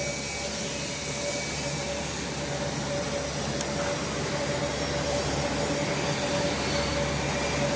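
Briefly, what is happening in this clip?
Steady machinery drone in a workshop, a constant hum with one held tone above it, slowly getting a little louder.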